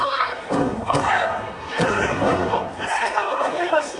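Thuds of bodies and hands hitting a wrestling ring's canvas mat during a pinfall count: a few sharp impacts, the loudest about two seconds in.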